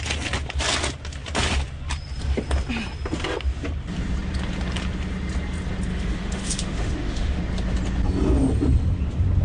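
Paper shopping bags rustling and being set down on a van seat in a few sharp crinkles, then a van's engine running with a steady hum from about three and a half seconds in.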